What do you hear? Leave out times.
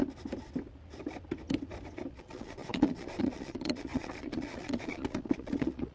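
A small hand tool scraping and clicking irregularly against a steel tap-holder mandrel, with a low hum under much of it.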